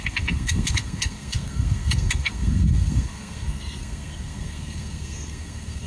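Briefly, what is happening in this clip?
Bulbuls calling at the nest.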